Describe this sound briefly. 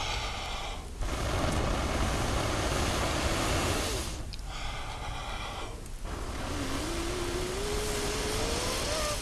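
A person blowing into a smouldering tinder bundle to bring a char-cloth ember up to flame: five long, steady blows with a quick breath drawn between each, some with a faint rising whistle.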